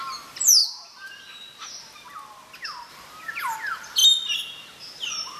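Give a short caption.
A flock of African grey parrots calling: many varied whistles gliding up and down, broken by several loud, harsh shrieks.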